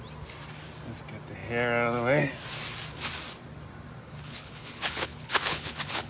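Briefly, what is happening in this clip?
Crumpled plastic bag crinkling and crackling in irregular bursts as it is pressed and dabbed against wet paint on a leather jacket.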